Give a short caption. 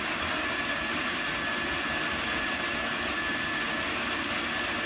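Laser engraver at work marking a pistol slide: a steady rushing machine noise, with a thin high whine that fades in and out.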